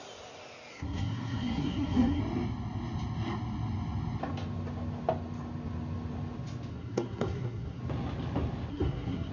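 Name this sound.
thickness planer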